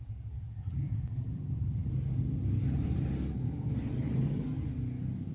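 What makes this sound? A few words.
vehicle engine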